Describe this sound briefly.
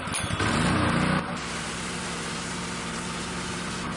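DeWalt 3400 PSI gas pressure washer's small engine running steadily, its fuel tank nearly empty.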